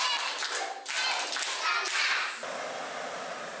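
Clapping from a group, with children's voices mixed in.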